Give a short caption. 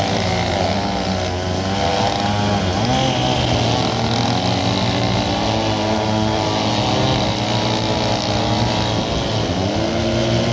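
Two two-stroke chainsaws running at once while cutting through large logs, their engine pitches rising and falling and overlapping as the saws go into and come out of the wood.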